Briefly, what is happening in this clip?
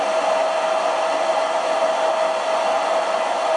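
Electric air pump running steadily, blowing air into a large clear vinyl beach ball, with a constant hum over its whoosh.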